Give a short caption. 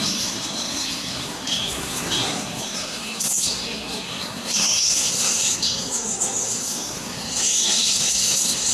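A flock of Gouldian finches calling in a cage: many short, high chirps that overlap and come in bursts.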